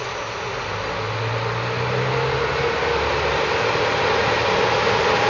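Diesel railcar's engine running with rail and wheel noise, growing steadily louder as the train approaches.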